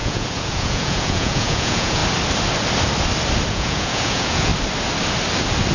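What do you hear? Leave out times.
Mountain waterfall's white water rushing and splashing over rocks close by, a loud, steady rush with only small swells and dips.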